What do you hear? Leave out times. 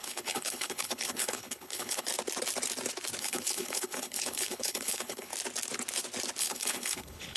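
Hands kneading, squeezing and pressing slime.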